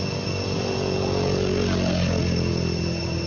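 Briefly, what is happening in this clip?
Steady low engine drone, with a constant high-pitched insect whine over it.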